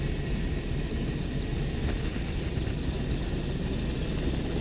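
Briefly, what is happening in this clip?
A CH-149 Cormorant three-engine search-and-rescue helicopter hovering, heard up close from on board. Its rotors and turbine engines make a loud, steady drone with deep tones.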